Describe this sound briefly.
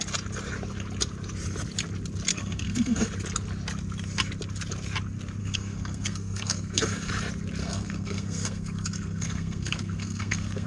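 People eating with their hands: chewing, lip smacks and small scattered clicks, over a steady low background rumble.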